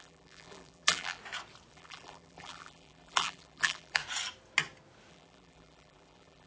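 A spoon stirring and scraping through ground meat and chopped vegetables in a stainless steel skillet, clinking sharply against the pan several times, once about half a second in and four times between about three and four and a half seconds in.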